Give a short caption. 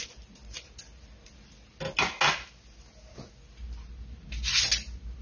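Kitchen scissors snipping fresh herbs over a stainless steel bowl: a series of short separate clicks.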